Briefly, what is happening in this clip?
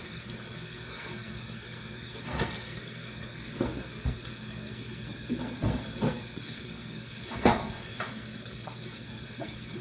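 Thick eggplant and vegetable stew bubbling in a large aluminium pot.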